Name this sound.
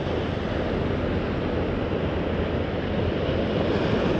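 surf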